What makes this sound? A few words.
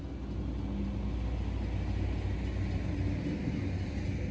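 freight train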